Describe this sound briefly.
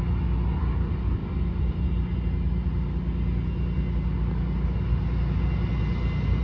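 Jet airliner climbing away, a low rumble.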